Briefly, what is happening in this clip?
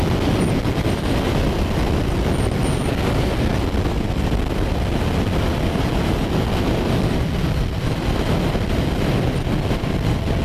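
Wind rushing over the microphone at highway speed on a Kawasaki Ninja 1000 sport bike, with its inline-four engine running steadily underneath.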